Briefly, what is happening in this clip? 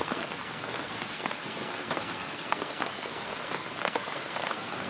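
Steady rain falling, a continuous patter of many small drop ticks.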